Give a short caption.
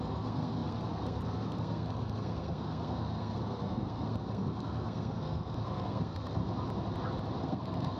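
Steady running noise of an LHB passenger train coach travelling at about 100 km/h, heard from inside the coach, with a low steady hum under it.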